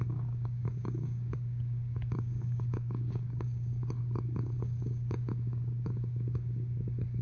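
Domestic cats purring close up, a steady low rumble with short soft clicks scattered through it.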